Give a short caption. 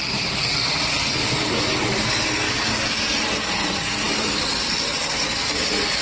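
Märklin Z-scale steam locomotive running around a small loop of track on its test run after repair: the tiny motor and gears give a steady high whirring hiss.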